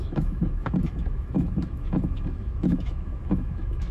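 Footsteps of a person walking at a steady pace, a dull thump about every 0.6 seconds.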